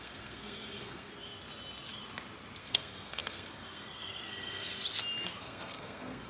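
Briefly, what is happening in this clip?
Cardboard cards being handled and leafed through, with a few sharp clicks.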